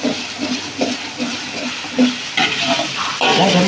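Minced garlic, shallots and ginger sizzling in hot oil in a steel wok while a metal spatula stirs and scrapes them. There are two sharp clanks of the spatula against the wok, about two and a half and three and a half seconds in, and the second is the loudest.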